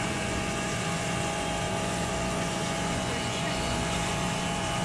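A small passenger boat's engine running steadily under way, a constant drone at an unchanging pitch over a steady hiss of water and wind.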